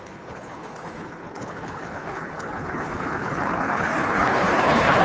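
A road vehicle approaching and passing close by: its tyre and road noise swells steadily for about five seconds, peaks near the end, then starts to fade.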